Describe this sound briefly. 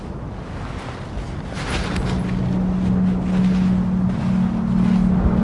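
Footsteps crunching through snow in a quick even rhythm.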